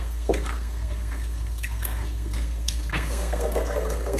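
Eating at a table: scattered small clicks and taps of utensils against a dish, with chewing, over a steady low hum.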